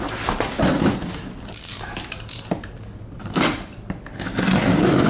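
A cardboard shipping box being handled and set down on a concrete floor, with rustling, several sharp knocks and a longer scraping sound near the end as a knife is drawn through its packing tape.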